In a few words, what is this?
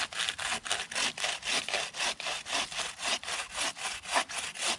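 bow saw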